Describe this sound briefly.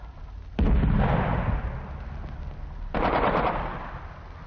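Machine-gun fire in a wartime field recording of British Bren and Vickers guns and German MG 42 machine guns. Long stretches of continuous fire, broken by short lulls, fill the first two-thirds.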